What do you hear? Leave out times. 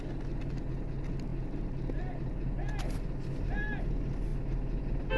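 Car engines idling steadily in stopped traffic.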